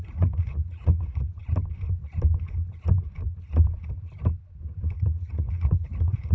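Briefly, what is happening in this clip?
Strong wind buffeting the microphone, a loud gusting rumble, over choppy water slapping and splashing against a kayak's hull.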